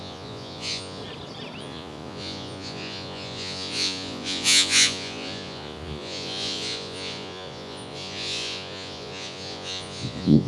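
Monk parakeets calling with scattered short chirps and squawks, some sliding in pitch. A pair of louder, harsh squawks comes about four and a half seconds in.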